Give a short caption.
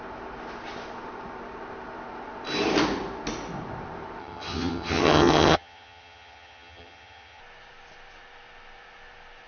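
DeWalt 20V Max cordless drill with a 3/16-inch bit drilling pilot holes for non-self-tapping metal screws.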